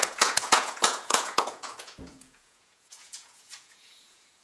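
A small group of people applauding, the hand claps thinning out and stopping about two and a half seconds in.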